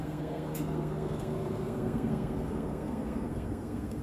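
Steady low mechanical hum, even and unchanging, with a couple of faint light clicks about a second in.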